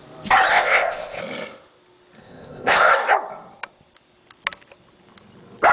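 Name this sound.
dog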